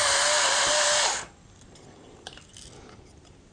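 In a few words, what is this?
electric salt grinder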